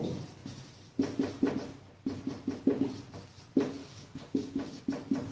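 Marker pen writing on a whiteboard: a run of short, irregular strokes as a line of words is written.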